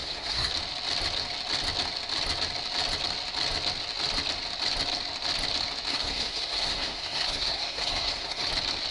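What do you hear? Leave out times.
A motorised garter carriage runs along a Brother 930 knitting machine's needle bed, casting off the stitches as it goes, like a linker. Its motor whirs steadily with an even run of ticks as it works each needle.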